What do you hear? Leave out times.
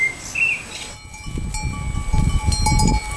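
Bells ringing.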